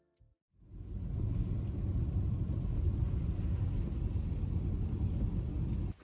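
Loud, steady low rumble of a car on the road, starting about a second in and cutting off suddenly near the end.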